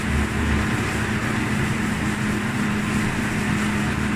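Steady background hum: an even hiss with a constant low drone underneath, unchanging throughout.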